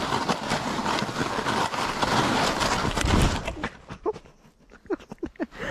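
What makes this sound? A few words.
skis in snow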